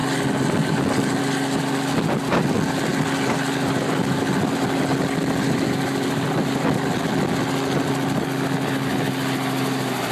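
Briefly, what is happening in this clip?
Robinson R44 Clipper II helicopter landing: main-rotor chop and the piston engine's steady drone, loud and close, as it hovers in and settles onto the helipad.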